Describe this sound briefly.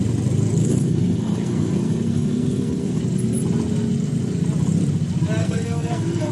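A steady low mechanical rumble, like a running engine, under people talking in the background.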